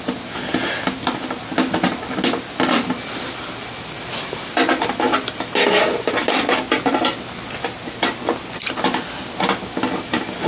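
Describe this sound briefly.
Screwdriver and screws clicking and scraping against the metal bottom panel of a PC case in short, irregular clusters of ticks and knocks, as the screws into an SSD fail to catch and start.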